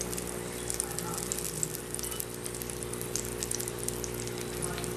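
Hot oil sizzling in a cast iron pan, a steady patter of small crackles and pops, over a steady low hum.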